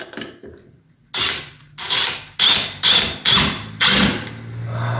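Cordless drill driving a screw into a metal bar bracket in about six short, loud bursts, followed by a steady low hum near the end.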